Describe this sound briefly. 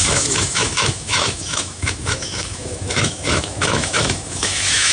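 North American beaver gnawing a tree trunk with its incisors: a faint, fast, irregular run of crunching, scraping bites on the wood.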